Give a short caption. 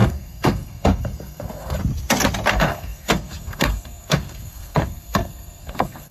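Plastic clips of a Raptor-style grille snapping into the front of a Ford Transit as the grille is pressed home by hand: a string of about a dozen sharp snaps and knocks at irregular intervals.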